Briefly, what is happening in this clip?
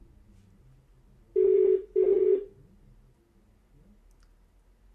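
Telephone ringback tone of an outgoing call.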